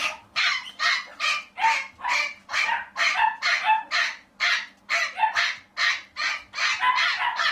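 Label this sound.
dog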